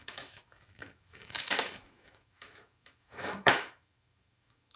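Handling noises: a few short rustling, scraping swishes, then a sharp click a little after three and a half seconds in.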